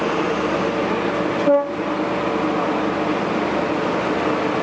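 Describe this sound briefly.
Diesel train passing slowly and close by, its engines and wheels making a steady running noise throughout.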